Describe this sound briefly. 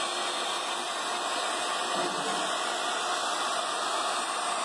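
Industrial machinery running steadily: a loud, continuous rushing noise with faint steady tones, unchanging throughout.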